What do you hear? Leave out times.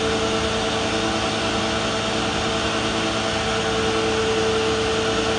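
Electric pressure washer motor and pump running on a triac speed controller, a steady whine with the hiss of misting nozzles spraying.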